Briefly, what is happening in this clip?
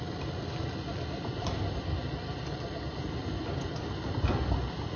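Gas blowtorch flame running steadily, heating a soldered copper tee to sweat it off the pipes, with a few light clicks.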